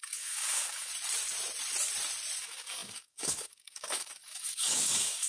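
Cut oil palm fronds rustling and scraping as they are dragged through dry leaves and undergrowth, with a few snaps about three seconds in and a louder burst of rustling near the end.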